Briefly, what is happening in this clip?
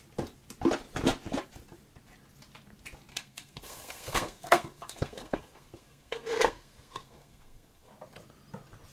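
Cardboard kit box being handled and opened by hand: a run of rustles, taps and scrapes.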